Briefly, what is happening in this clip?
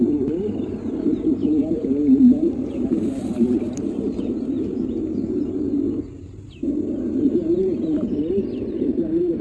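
Doves cooing over and over, many calls overlapping, with small birds chirping faintly above them.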